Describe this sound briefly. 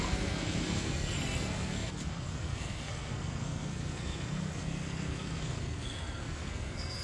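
Sea surf breaking on a beach, with wind buffeting the microphone as a steady rumble.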